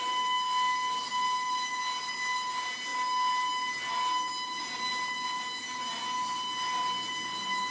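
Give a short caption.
Electroacoustic sound installation giving out a steady high tone with a stack of overtones, held over a hiss.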